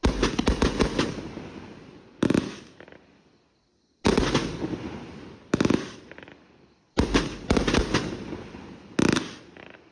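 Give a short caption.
Consumer 1.4G multi-shot fireworks cakes firing aerial shots.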